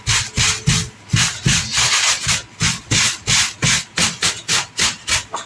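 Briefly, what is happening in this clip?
Paper tissue rubbing back and forth over an MDF board, wiping excess glue off a glued join.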